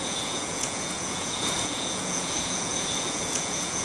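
Crickets chirring steadily in an even, high-pitched drone.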